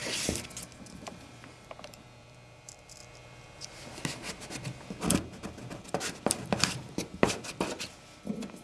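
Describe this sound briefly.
Plastic squeegee rubbing and scraping over paper application tape, pressing it down onto a curved panel in irregular strokes to smooth it and push out the bubbles.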